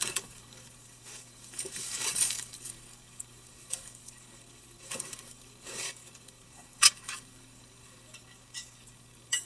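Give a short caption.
A drill press with a countersink bit cutting into a steel plate, a loud steady grind with a ringing tone in it, broken by two short pauses.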